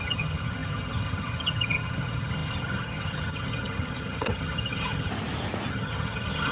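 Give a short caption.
Outdoor ambience.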